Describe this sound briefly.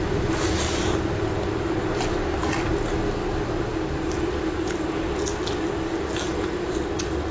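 Rice and curry squished and mixed by hand on a stainless steel plate, with scattered small wet clicks and chewing sounds over a steady low hum.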